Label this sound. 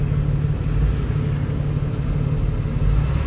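jeep engine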